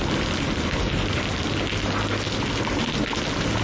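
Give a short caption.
Steady heavy rain, with dense drops pattering and an intermittent low rumble of distant thunder.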